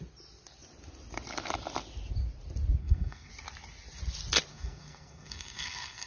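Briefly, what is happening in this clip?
Close-up food-prep handling sounds.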